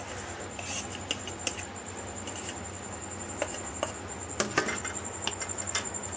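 A metal fork clicking and scraping against a plate at irregular intervals while spreading out boiled vermicelli, over a steady low hum and a faint high whine.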